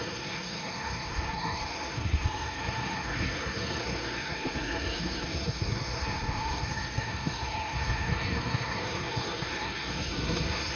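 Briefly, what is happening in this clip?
Flish RC EC135 450-size electric RC helicopter flying low: a steady, high whine from its brushless motor and spinning rotors, the pitch wavering slightly as it manoeuvres.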